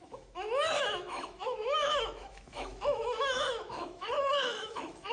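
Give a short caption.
A baby crying.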